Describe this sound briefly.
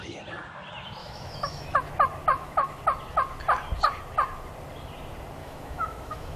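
Wild turkey yelping.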